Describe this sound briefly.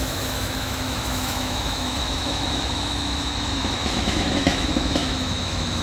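Steady low rumble of road traffic from a nearby main road, with a constant high-pitched insect drone running over it.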